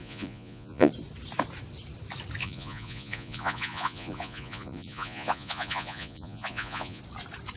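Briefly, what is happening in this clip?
Water splashing and sloshing in a small bucket as a hand works in it, a quick irregular run of short splashes, gurgles and drips.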